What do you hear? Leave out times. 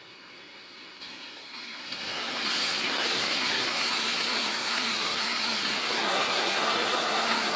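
Seibu 10000-series Red Arrow electric limited express train passing at speed.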